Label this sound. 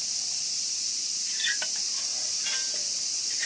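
insects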